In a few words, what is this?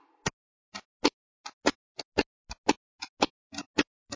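magnetic balls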